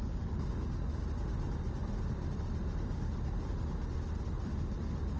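Steady drone of a Cessna 172M's four-cylinder piston engine and propeller in cruise flight, heard from inside the cabin.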